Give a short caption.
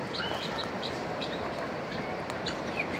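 Small birds chirping: scattered short high calls.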